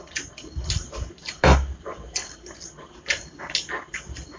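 Close-up eating sounds: chewing and lip-smacking, a scatter of short wet clicks, with one much louder sharp knock about one and a half seconds in.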